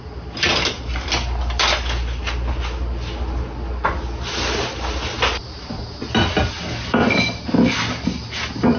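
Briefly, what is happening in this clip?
Ceramic dishes and plates clinking and clattering as they are handled, stacked and set down in a cardboard box, with irregular knocks throughout.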